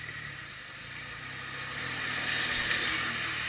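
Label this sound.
motorcycle engine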